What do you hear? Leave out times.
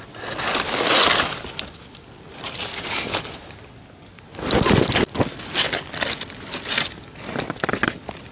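Footsteps crunching and rustling through dry leaf litter and forest undergrowth, in irregular bursts with quieter stretches between.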